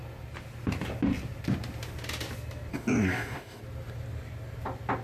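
A few sharp clicks and knocks from handling at the washer's control panel: three about a second in, two lighter ones near the end. About three seconds in there is a short throat sound from a man, over a low steady hum.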